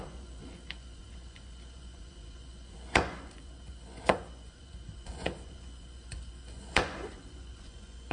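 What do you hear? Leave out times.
Chef's knife slicing garlic cloves on a cutting board, each cut ending in a sharp knock of the blade on the board.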